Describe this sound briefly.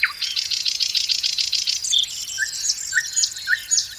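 Small songbirds singing: runs of quick, sharp, downward-sweeping chirps alternate with high, buzzy trills.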